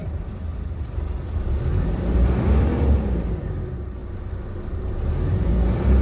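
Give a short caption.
Scania P280 truck's diesel engine, a nine-litre five-cylinder, heard from inside the cab.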